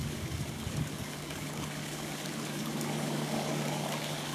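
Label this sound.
running water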